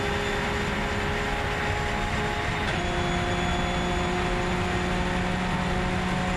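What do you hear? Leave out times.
Porsche 997 GT3 Cup's flat-six race engine heard from inside the cockpit, accelerating hard out of a corner.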